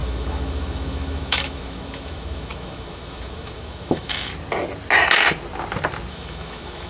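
Scattered small clicks and clatter of metal and hard plastic: a screwdriver taking screws out of an HP laptop's bottom case and the case being handled. A cluster of sharper knocks comes about five seconds in.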